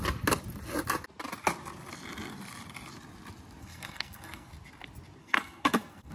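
Skateboard wheels rolling on rough asphalt, with several sharp clacks of the board hitting the pavement during flatground tricks: a few in the first two seconds and a pair near the end.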